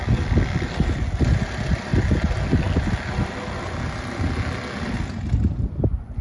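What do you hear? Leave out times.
Electric fillet knife running, its reciprocating blades sawing through a crappie.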